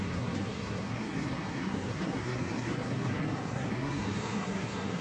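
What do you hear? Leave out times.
Steady traffic noise on a rain-wet street, an even hiss of engines and tyres.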